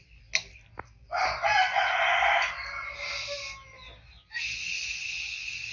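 Rooster crowing: a long call about a second in, and another call a few seconds later. Light clinks of a spoon on a plate come just before the first crow.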